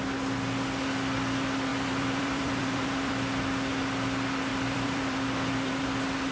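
Honda Accord V6 engine idling, a steady even hum over a light hiss.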